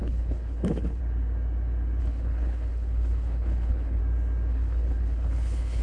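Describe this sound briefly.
Steady low electrical hum from a plugged-in Kuppet twin-tub portable washing machine before its wash tub starts agitating. A couple of brief hissy scrapes come late on as its control knob is turned.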